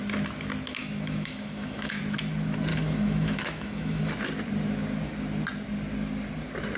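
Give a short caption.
Plastic being handled: crackles and sharp clicks of blister-pack packaging being pulled open and of a small plastic door alarm's casing being worked, scattered irregularly over a steady low hum.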